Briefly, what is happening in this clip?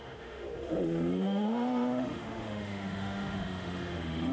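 Motocross bike engine, heard from on the bike, revving up and dropping back again and again as it accelerates and shifts through the gears.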